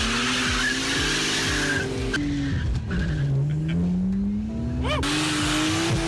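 A BMW E36 M3's swapped-in N54 twin-turbo straight-six pulling hard under full throttle, with tyre squeal from the rear wheels spinning. The revs drop about halfway through, then climb steadily. This is the wheelspin of a worn limited-slip differential that leaves the car on one wheel of traction.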